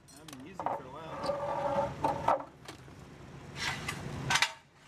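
Cordless impact wrench spinning the lug nuts off a race car's front wheel, running for a couple of seconds, followed by a few sharp metallic knocks as the wheel is worked loose.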